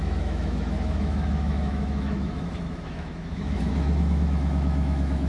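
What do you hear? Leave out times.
A truck's engine running loudly with a deep, low exhaust note.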